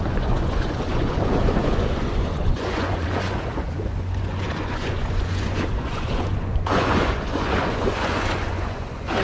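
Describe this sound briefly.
Small sea waves washing against a rocky shore, with wind rumbling on the microphone.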